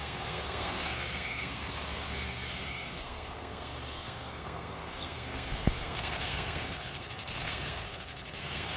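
Tormach PCNC 1100 end mill cutting a 0.5-inch slot in a steel soft jaw at 2100 RPM, a steady high hiss. It eases off somewhat in the middle, a single click comes about six seconds in, and then the cut goes on as a fast, rhythmic rasp.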